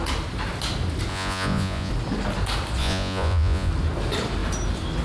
Bastendorf, Tandel, Luxemburg - Bastendorf, cowshed
In einem größeren Kuhstall. Die Klänge der Kühe, die sich in ihren Boxen bewegen ihr Muhen und das metallische Rasseln der Verschläge. Gegen Ende das läuten der Kirchglocke.
Inside a bigger cowshed. The sounds of cows moving inside their boxes, the rattling of the metal dens and their mooing. At the end the bell from the church.